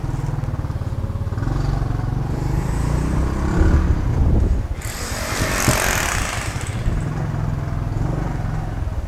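Small motorbike engine running at low speed, a steady low pulsing. About four and a half seconds in, a loud rushing hiss swells up for a second or two.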